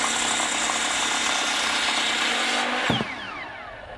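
Large circular beam saw cutting through a 6x6 cedar post, running steadily under load. About three seconds in the cut ends and the blade spins down with a falling whine.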